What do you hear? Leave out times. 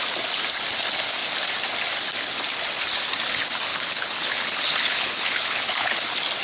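Steady rushing hiss of river water running through and under a jam of broken ice blocks, with scattered small clicks and ticks throughout.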